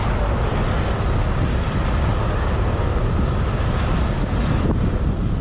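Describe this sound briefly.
Steady wind rumble on the microphone of a moving scooter, over road and traffic noise.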